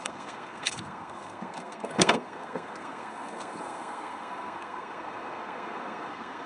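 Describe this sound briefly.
A 2013 Vauxhall Zafira's tailgate and doors being worked by hand.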